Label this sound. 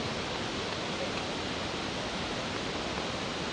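waterfall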